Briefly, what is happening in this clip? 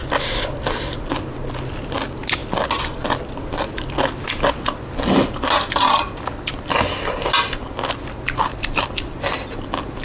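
Close-up chewing and biting of crunchy food, a spicy tam sua noodle salad eaten with raw vegetables, with irregular crisp crunches between softer chewing.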